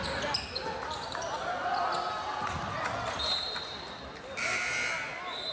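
A basketball thumping on a hardwood gym floor, with sneakers squeaking on the court and players' and spectators' voices echoing around the hall.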